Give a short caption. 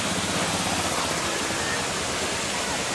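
Steady wash of noise from a large fountain's falling water mixed with the hum of city traffic around the square.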